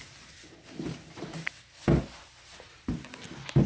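Rummaging through a cardboard box of shoes: a few dull thumps and knocks against the cardboard as a pair of boots is pulled out, the loudest about two seconds in, with light rustling between.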